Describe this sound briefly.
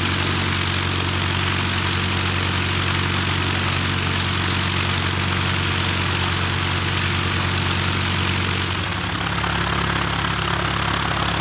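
Piper PA-28-180 Cherokee's four-cylinder Lycoming O-360 engine and propeller running at low power on the ground, a steady, loud note.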